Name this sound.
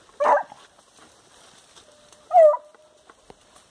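dog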